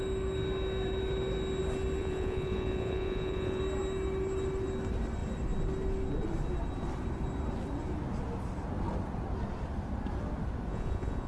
The noise cannot be everywhere at the same time. At night streets can become surprisingly quiet. That can give you the chance to filter out some particular details: you hear the steps of a woman coming home, kids that are still awake, somebody vacuuming the living room and drainage water in the sewers.